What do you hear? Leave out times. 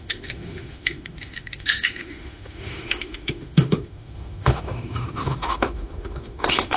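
A small cardboard blind box being handled and opened by hand: scattered sharp clicks and scrapes.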